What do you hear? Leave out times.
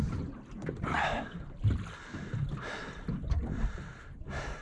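Water lapping and splashing around a small drifting boat, with wind on the microphone: a low steady rumble broken by short irregular bursts of hiss.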